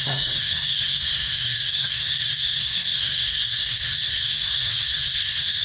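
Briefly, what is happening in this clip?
Dense insect chorus, a loud steady high-pitched buzz that never lets up.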